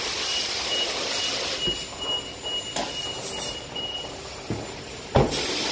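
Self-service car wash pressure wand spraying water onto an SUV, a steady hiss that eases about two seconds in and then picks up again. A high beep repeats in short dashes through the first four seconds, and one loud thump, the loudest sound, comes about five seconds in as the SUV's door is shut.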